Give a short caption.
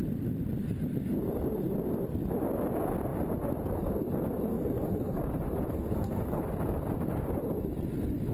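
Wind buffeting the microphone of a bike-mounted action camera, mixed with the mountain bike's tyres rolling over a concrete path: a steady, loud rushing noise.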